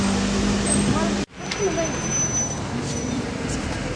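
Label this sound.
footsteps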